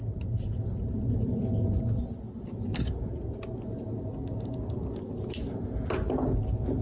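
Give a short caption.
Handling noise of a fuel pump and its plastic inlet filter being pressed and worked together: scattered rubbing and a handful of sharp clicks, over a low background rumble.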